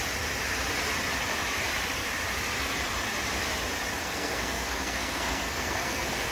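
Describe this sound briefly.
A train passing close by on the station's through track.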